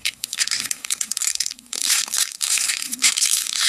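Plastic snack packaging crinkling and crackling in irregular bursts as it is worked and torn open by hand, over a faint steady hum.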